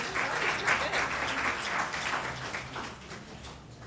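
Audience applauding, a dense patter of many hands clapping that thins and dies away near the end.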